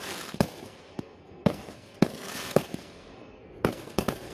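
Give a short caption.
Aerial fireworks going off in quick succession.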